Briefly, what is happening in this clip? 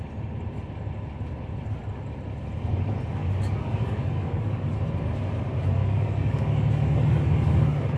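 Cummins ISL9 inline-six diesel of a NABI 40-SFW transit bus, heard inside the bus while it is driving.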